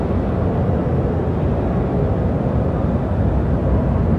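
Steady low hum and rumble of a large exhibition hall, with no single event standing out.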